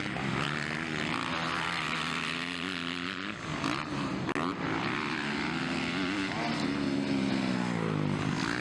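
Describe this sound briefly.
Motocross bikes racing around a dirt track, with several engines revving up and down as the riders accelerate and back off through corners and jumps.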